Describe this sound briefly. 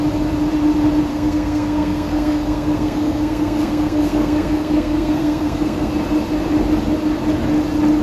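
DFW Skylink people-mover train running along its elevated guideway: a steady whine over rolling noise.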